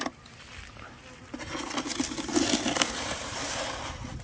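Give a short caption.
Asian honeybees (Korean native bees) buzzing in a low hum around an opened hive.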